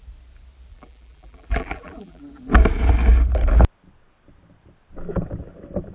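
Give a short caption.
Water churning and knocking heard through an underwater camera, as a pike strikes a deadbait and struggles on the line. It comes in several loud bursts that start and stop abruptly, with short quiet gaps between.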